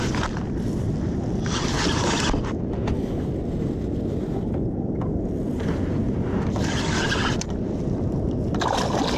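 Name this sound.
wind and water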